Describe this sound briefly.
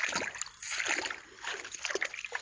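Wet pond weed being pulled about in a mesh net.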